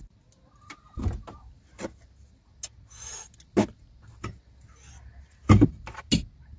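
Scattered light knocks and clicks of drink containers (a plastic water bottle, a cup and a drink can) being handled and set down in plaster-lined dashboard cup holders, the sharpest knocks about five and a half seconds in.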